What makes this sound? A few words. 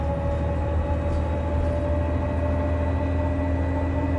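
bus engine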